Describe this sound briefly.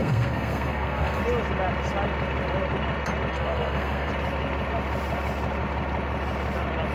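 A vehicle engine idling steadily, with a few short shouted words over it.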